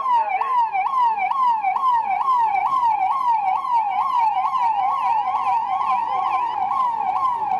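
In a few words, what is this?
ambulance siren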